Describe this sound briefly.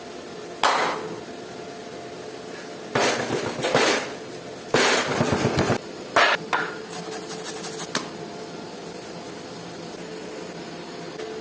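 Kitchen meat-prep strikes: cleaver and meat-mallet whacks on minced beef over a wooden board, coming in several short runs of rapid blows.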